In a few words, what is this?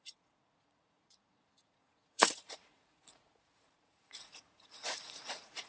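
tent fabric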